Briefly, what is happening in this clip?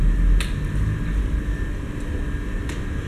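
Airport terminal ambience heard from behind the apron windows: a steady low rumble and hum with a faint steady tone, broken by a few sharp clicks.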